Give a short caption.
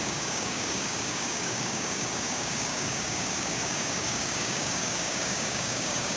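Third waterfall of the Rufabgo stream, heard close up as a steady rush of falling water.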